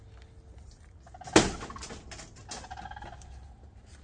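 A sharp knock about one and a half seconds in, the loudest sound. Short pitched bird calls come just before it and again a second or so later.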